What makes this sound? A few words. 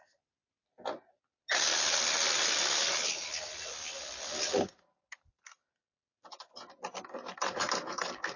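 power tool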